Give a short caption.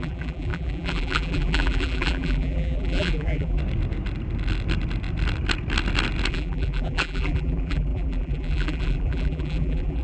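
Steady low rumble of a bicycle rolling along the road, with wind on the bike-mounted camera's microphone, and frequent short rattles and knocks as the bike goes over bumps. Cars queued alongside in slow traffic add to the rumble.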